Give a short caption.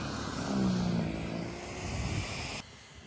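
Corded electric snow thrower running and throwing snow.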